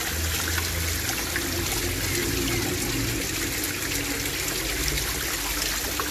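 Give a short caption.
Chalice Well spring water steadily trickling and splashing down red iron-stained stone steps into a shallow basin, with small drips and splashes ticking through it.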